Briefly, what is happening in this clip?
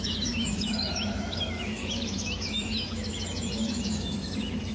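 Several birds chirping and singing at once in a dense, continuous chorus of quick, high chirps and trills, over a steady low rumble.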